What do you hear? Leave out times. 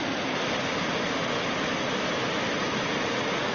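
White water rushing steadily over river cascades and a waterfall.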